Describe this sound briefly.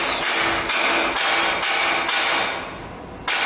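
Metal tube laser cutting machine running: mechanical hum and motor noise in short segments that switch abruptly, some with loud hissing and a few knocks.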